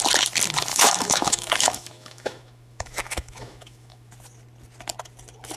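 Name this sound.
card pack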